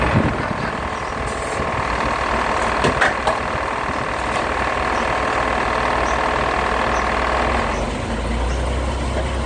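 A heavy truck's engine idling steadily, with a sharp click about three seconds in; the low rumble grows deeper and stronger about eight seconds in.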